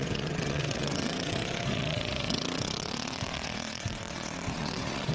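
A motor engine running loudly, its pitch dipping and rising again about one and a half to two and a half seconds in.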